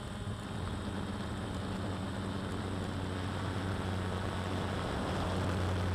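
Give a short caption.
DJI Phantom quadcopter's motors and propellers humming steadily, heard through its own onboard camera, with wind noise on the microphone.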